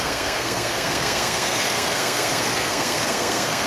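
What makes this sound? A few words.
water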